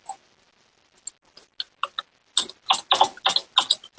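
Computer keyboard being typed on: a quick run of about a dozen faint key clicks, starting about halfway through.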